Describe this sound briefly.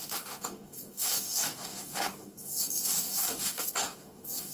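Large kitchen knife chopping an onion on a plastic cutting board laid on a towel.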